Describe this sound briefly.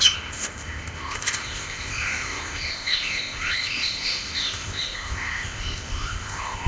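Outdoor birds calling and chirping, some with crow-like caws, over a steady low rumble.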